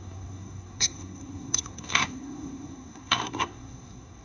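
Small metal clicks and scrapes from pliers and a steel clip and gear being worked onto a shovelhead's oil pump drive shaft. A sharp click comes about a second in, then two lighter clicks and a short scrape, and another short scraping rattle about three and a half seconds in.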